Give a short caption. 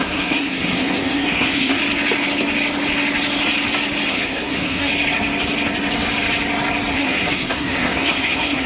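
Class 52 'Western' diesel-hydraulic D1013's twin Maybach engines running steadily under power, a continuous engine drone heard from an open carriage window over wind rush and wheel noise.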